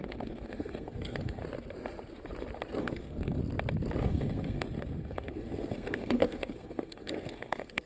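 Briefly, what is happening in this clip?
Mountain bike rolling over rocky, loose singletrack: tyres crunching on rock and gravel while the bike rattles with many sharp clicks and knocks.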